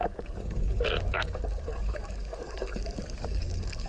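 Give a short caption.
Muffled water gurgling and bubbling around a camera held underwater.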